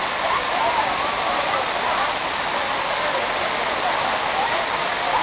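Waterfall: water falling in several streams down a broad rock face into the pool below, a loud steady rush.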